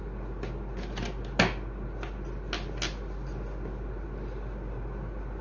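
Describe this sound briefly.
Steady low background hum, with a scatter of small clicks and clinks from hard craft pieces being handled.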